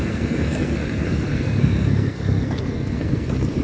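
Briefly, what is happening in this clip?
Wind on the microphone over small sea waves lapping at the shore, a steady rushing noise.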